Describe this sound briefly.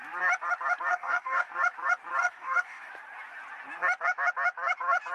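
A huge flock of snow geese calling overhead, a dense, continuous din of honking.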